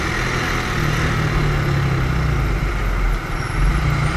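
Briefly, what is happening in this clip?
Motorcycle engine running on the move, its revs rising and falling over steady road noise and surrounding traffic.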